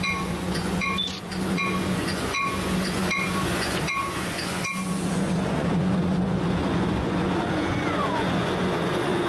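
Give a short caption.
Amtrak Pacific Surfliner passenger train with double-deck cars pulling out.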